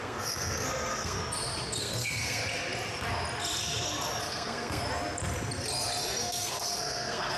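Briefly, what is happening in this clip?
Basketball being bounced on a hardwood court during live play, with sneakers squeaking and players' voices, echoing in a large gym.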